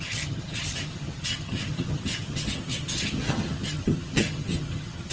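Felt-tip marker writing on a pad of chart paper: faint, irregular scratchy strokes as the letters are drawn.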